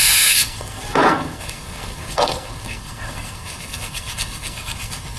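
Berkebile Gum Cutter aerosol solvent spraying in a loud hiss that stops under half a second in, then two sharp knocks, then a rag rubbing faintly on a metal motor part to clean off grease.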